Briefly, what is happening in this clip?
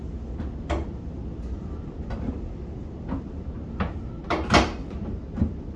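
Scattered light clicks and knocks of a microwave part being handled and fitted by hand, about eight in all.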